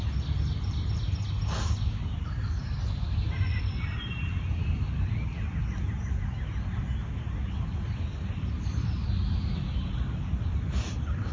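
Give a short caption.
Light rain beginning to fall on a creek, with a few single drops tapping sharply, over a steady low rumble.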